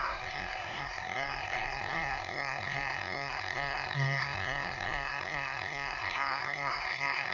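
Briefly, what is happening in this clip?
Small electric motor spinning a fan inside a homemade plastic-bottle dryer: a steady, even whirring hum that does not change in pitch.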